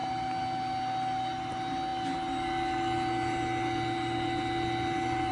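Steady machinery hum carrying several steady tones, one of them clearly higher-pitched; a lower tone joins about one and a half seconds in and holds.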